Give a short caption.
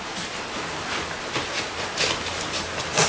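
Paper Kirby vacuum filter bag rustling and crinkling as it is handled and pushed into the vacuum's cloth outer bag.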